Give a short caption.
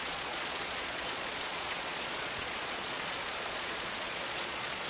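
Steady rain falling on wet paving: an even hiss dotted with many small drop splashes.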